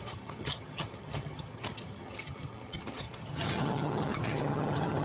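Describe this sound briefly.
Metal clothes hangers and belt buckles clicking and scraping on a rack as items are pushed aside.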